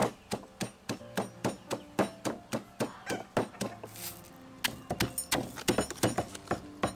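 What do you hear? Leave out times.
Stone pestle pounding red chilies, garlic, salt and sugar in a stone mortar.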